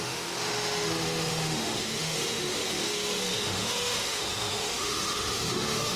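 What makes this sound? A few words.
cordless drill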